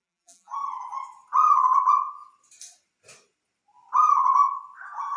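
Zebra dove (perkutut) cooing: three cooing phrases with a pause before the third, then near the end a run of quick repeated notes.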